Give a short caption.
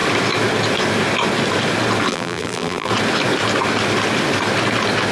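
A person chewing a mouthful of beef stir-fry and rice, faint irregular soft clicks and smacks of the mouth over a low steady room hum.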